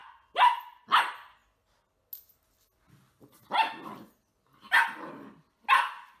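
Whippet puppy giving short, sharp play barks. Three come quickly, then after a pause three more about a second apart.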